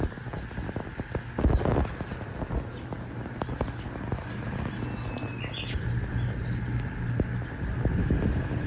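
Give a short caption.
Steady high-pitched drone of insects outdoors.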